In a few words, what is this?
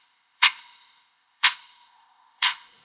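clock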